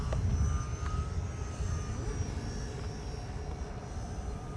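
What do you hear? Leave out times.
Parkzone Typhoon 2 3D radio-controlled plane flying aerobatics overhead, its motor and propeller giving a steady high whine that wavers and glides in pitch as it manoeuvres.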